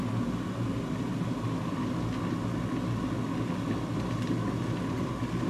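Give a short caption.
Polaris glass electric kettle heating water: a steady rushing, bubbling noise as the water comes up toward a full boil.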